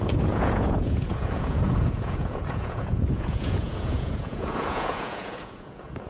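Wind buffeting the microphone as a skier glides downhill, with the hiss of skis sliding over packed snow swelling twice, about half a second in and again around four and a half seconds in.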